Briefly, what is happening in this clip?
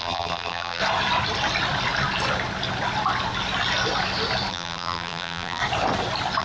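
Water trickling, with many small drips and splashes.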